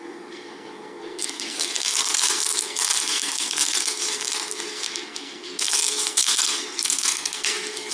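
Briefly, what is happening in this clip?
Crisp sheets of dried seaweed being snipped with scissors and crumbled by hand over glass bowls.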